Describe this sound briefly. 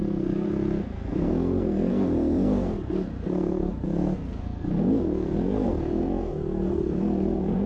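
A GPX FSC 450R four-stroke dirt bike engine being ridden hard around a motocross track. Its pitch climbs and falls again and again as the throttle is opened and shut.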